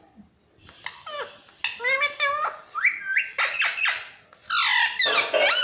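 Indian ringneck parakeet chattering in a run of short, high, squeaky calls that slide up and down in pitch, getting louder toward the end.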